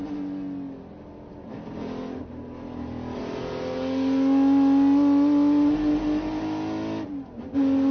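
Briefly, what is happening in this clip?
Ferrari 250 GTO's 3.0-litre V12 driven hard on track, heard from inside the cockpit.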